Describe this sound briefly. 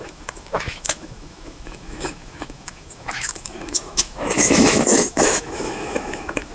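Close-miked wet chewing and mouth sounds from someone eating a soft cream-covered cake with chewy tapioca pearls, with small spoon clicks.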